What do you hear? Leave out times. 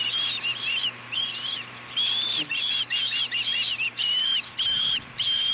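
Ospreys calling almost nonstop in rapid, high-pitched chirps.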